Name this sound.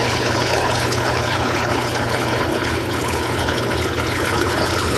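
garbage disposal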